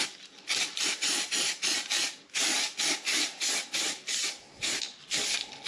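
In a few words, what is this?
spray can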